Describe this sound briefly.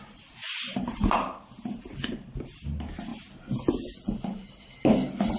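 Long, thin wooden rolling pin (oklava) rolling and rubbing back and forth over a floured sheet of börek dough wound around it, on a wooden board, in repeated short strokes. There are a couple of sharper knocks of the pin against the board.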